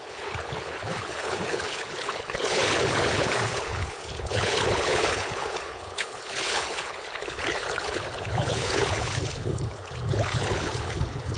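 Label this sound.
wind and water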